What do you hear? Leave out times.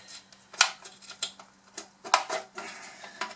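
Irregular clicks, taps and knocks of the hard plastic body parts of a Bruder CAT D11 toy bulldozer being handled and worked at during disassembly. A faint steady hum runs underneath.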